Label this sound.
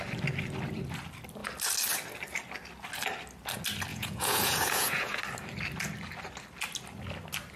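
slurping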